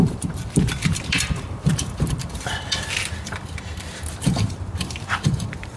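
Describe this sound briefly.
Light metal clicks, taps and scraping of hand work on a car's front suspension as a greased bolt is fitted into the strut-to-steering-knuckle joint.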